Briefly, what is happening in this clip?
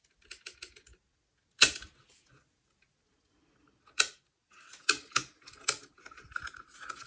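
Lever-lock picking tools working inside a Union 3G220 mortice deadlock: irregular small metal clicks and scrapes of the pick against the levers, coming in clusters with pauses between.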